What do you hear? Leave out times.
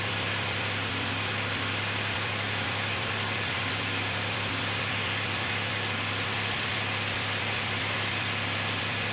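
2004 Pontiac Grand Prix engine idling steadily while it warms up after a cold start: an unchanging low hum with a hiss over it.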